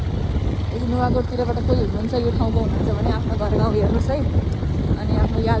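Riding on a motorbike: wind buffeting the microphone over a low, steady engine and road rumble.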